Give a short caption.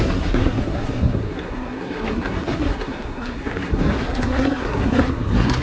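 Wind buffeting the microphone over the rolling noise of mountain bike tyres on rock and gravel, with scattered short clicks and rattles from the bike.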